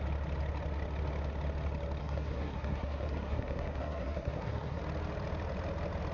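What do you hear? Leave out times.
Small diesel switcher locomotive's engine running steadily as it pulls a flatcar along the track.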